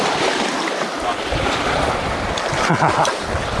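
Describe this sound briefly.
Sea waves washing against rocks, with wind buffeting the microphone.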